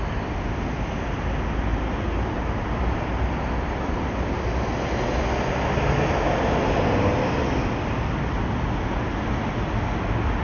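Steady road traffic noise, a low rumble that swells a little as a vehicle passes about six seconds in. No gull calls are heard.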